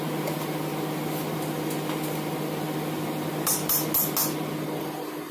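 Steady low mechanical hum in a kitchen. A little past halfway, a plastic container is handled with four quick, sharp rustles.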